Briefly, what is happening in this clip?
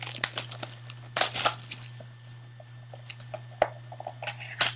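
A foil-wrapped trading card pack being torn open and the cards handled: foil tearing and crinkling.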